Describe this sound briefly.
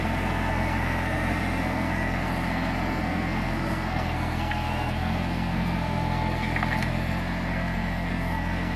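Tractor engine running steadily while powering a John Deere 7 backhoe attachment, with a steady high whine over the engine note.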